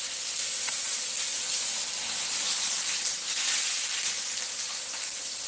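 Stuffed pork fillet sizzling steadily in a hot frying pan as it is seared, with scattered crackles.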